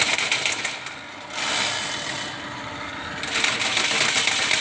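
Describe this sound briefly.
Ridgid drain-cleaning machine running, its spinning spiral cable rattling as it is fed into a blocked drain line.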